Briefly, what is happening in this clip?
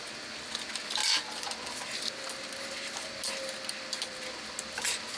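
Hand work on a small single-cylinder engine's carburetor and intake: scattered light clicks and clinks of metal and rubber parts being handled and fitted.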